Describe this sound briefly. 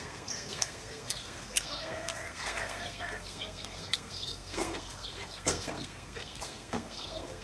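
Small birds chirping over and over, over faint sounds of eating by hand: fingers mashing rice and fish curry on a banana leaf, with a few soft clicks and knocks.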